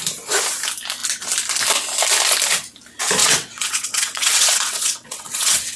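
Plastic bag of thawed frozen corn being handled: the plastic crinkles and rustles in irregular crackles, with a brief pause about halfway through.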